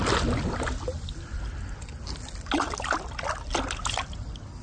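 Swimming-pool water sloshing and trickling, with a few short, sharp sounds about three and four seconds in.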